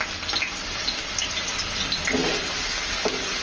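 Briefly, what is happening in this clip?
Potato pieces frying in hot mustard oil in a kadai: a steady sizzle that starts loud as the potatoes drop in, with a utensil scraping and stirring them a few times.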